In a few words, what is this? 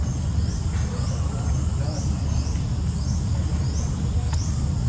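chirping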